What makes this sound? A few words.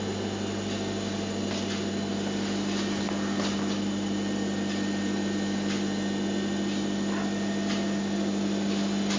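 hum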